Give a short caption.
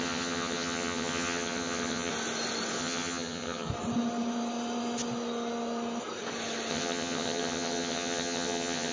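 Steady electrical mains hum under a low hiss.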